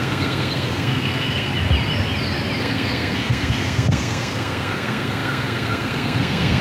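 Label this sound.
wild turkey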